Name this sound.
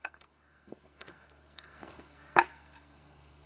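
chainsaw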